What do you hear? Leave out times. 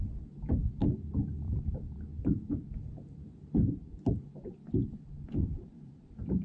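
Small waves slapping against a boat hull in irregular low knocks.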